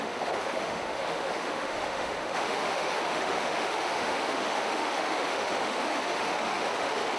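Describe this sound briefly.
Shallow, stony river running over rocks.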